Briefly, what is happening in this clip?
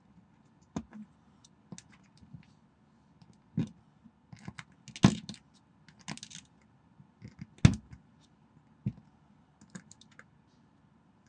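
Small plastic LEGO-compatible bricks and plates clicking and snapping as they are picked up and pressed onto a round base plate by hand: irregular sharp clicks and taps.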